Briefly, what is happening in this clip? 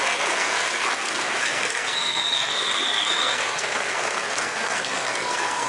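Audience applauding, with steady dense clapping.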